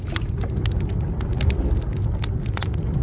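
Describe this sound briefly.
Food-preparation handling sounds: irregular sharp clicks and scrapes with some wet squishing, over a steady low rumble.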